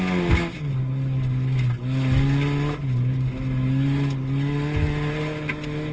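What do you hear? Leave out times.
Car engine heard from inside the cabin, revving up and easing off as the car is driven hard on a dirt track.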